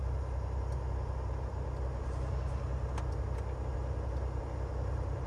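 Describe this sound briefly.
Steady low drone inside a semi truck's cab at highway speed: the truck's engine running and its tyres on a snow-covered road, with a faint steady tone and a few faint clicks.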